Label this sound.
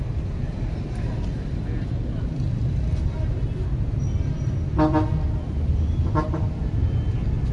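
vehicle horn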